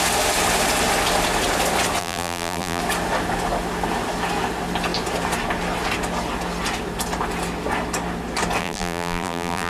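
Sizzling in a pot dying away as blended tomato and onion paste is poured in, then a spatula stirring the thick sauce with frequent clicks and knocks against the pot. A steady low hum runs underneath.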